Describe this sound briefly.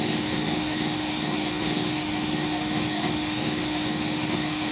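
Large vertical band saw running steadily with a constant mechanical hum as trembesi (rain tree) timber is sawn into planks.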